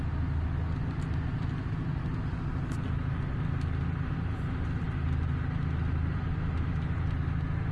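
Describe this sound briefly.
Steady low engine drone and tyre noise of a vehicle driving along a slushy, snow-covered road, with a few faint ticks.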